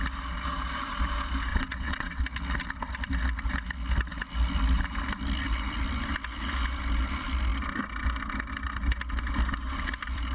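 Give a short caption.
Downhill mountain bike rolling over a loose dirt and gravel trail, heard from a camera mounted on the bike: a steady low rumble of knobby tyres on the ground with many small knocks and rattles from the bike.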